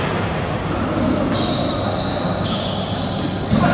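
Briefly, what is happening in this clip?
A basketball bouncing and striking the hard floor of an indoor court, with short sharp thuds through play. Players' voices call out, and the sound echoes in a large hall.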